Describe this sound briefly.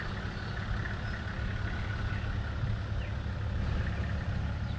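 Nissan TD42 straight-six diesel engine idling steadily, an even low hum with no change in revs.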